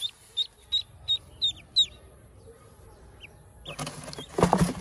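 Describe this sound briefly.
Newly hatched Pekin ducklings peeping in runs of short, high, rapidly repeated calls.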